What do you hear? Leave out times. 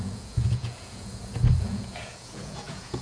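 A few dull low thumps.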